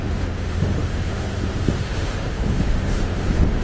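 Wind buffeting the microphone as a steady low rumble, with a few faint footfalls on the steel grating walkway.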